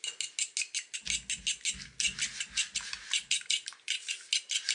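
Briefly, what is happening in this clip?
Eggs being whisked in a bowl with a metal utensil.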